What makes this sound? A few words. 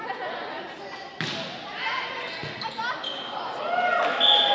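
volleyball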